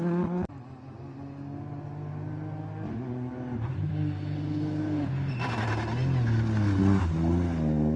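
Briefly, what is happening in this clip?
Rally cars' engines revving up and down through the gears as they take tight corners, in several short clips cut together.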